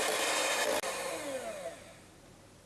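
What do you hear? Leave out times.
Electric hand mixer beating heavy whipping cream in a glass bowl into stiff peaks.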